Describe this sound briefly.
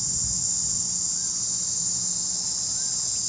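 Cicadas in the trees calling in a continuous, loud, high-pitched drone.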